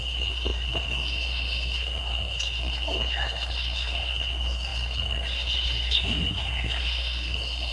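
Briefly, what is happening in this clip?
A steady, high-pitched evening chorus of frogs.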